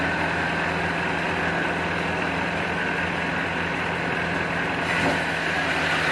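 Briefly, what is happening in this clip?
Vertical band sawmill running steadily as its blade saws through a large log.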